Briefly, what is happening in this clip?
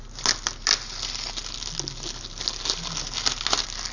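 Clear plastic shrink wrap being torn and peeled off an iPad Air box.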